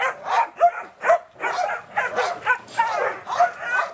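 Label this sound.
dog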